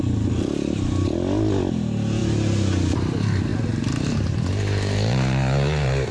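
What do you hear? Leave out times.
A few sharp knocks.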